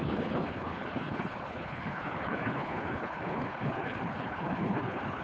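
Airbus A320neo's Pratt & Whitney PW1100G geared turbofan engines running as the airliner rolls along the runway: a steady rushing noise with an uneven low rumble and a faint high whine.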